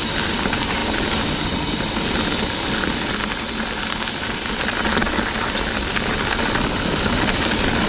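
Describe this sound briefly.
Wind rushing over the microphone together with the rolling and rattling of a mountain bike ridden fast over a dirt trail.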